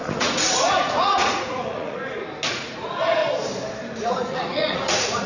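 Several sharp clacks and strikes of steel longswords meeting and hitting padded gear during a sparring exchange, with voices in a large echoing hall.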